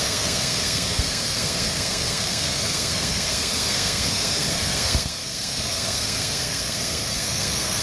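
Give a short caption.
Steady rushing noise of heavy floodwater, with a handful of short, low thumps scattered through it.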